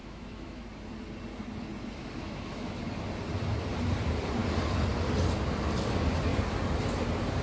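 A V 90-family diesel-hydraulic locomotive approaching and passing close by, its low diesel engine drone growing steadily louder. It is followed by container wagons rolling past with wheel clatter and a few sharp clicks.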